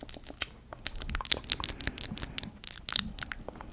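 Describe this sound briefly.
ASMR mouth sounds made close to the microphone, mimicking eating the listener's ear: an irregular stream of soft clicks.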